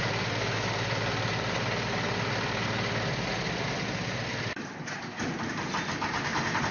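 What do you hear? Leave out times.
Several grass chopper machines driven by small stationary engines, all running together in a steady, loud mechanical din.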